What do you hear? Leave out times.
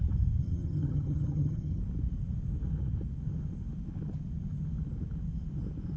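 Wind buffeting the microphone as a steady low rumble.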